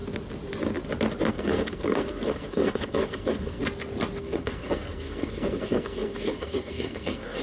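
Fingernails scratching and tapping on the leather-covered backrest of a gaming chair. It is a quick, irregular run of soft scratches that starts about half a second in, is busiest soon after, and stops near the end.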